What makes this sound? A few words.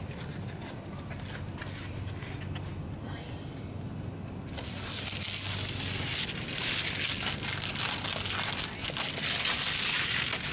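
vent visor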